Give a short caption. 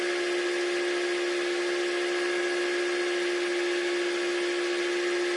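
Window air conditioner running with a loud, steady drone: a strong hum with several fixed higher tones and a hiss over it, like an aircraft engine.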